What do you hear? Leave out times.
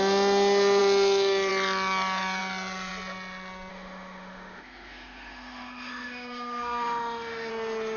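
Radio-control model airplane's piston engine idling.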